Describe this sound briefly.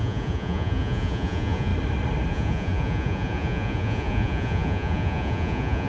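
Singapore MRT train running, heard from inside the carriage: a steady rumble of wheels on rail with a faint high whine.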